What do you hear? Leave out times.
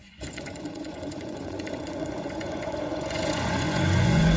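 Model steam engine running under steam with a hiss: after a near-silent start with a couple of clicks.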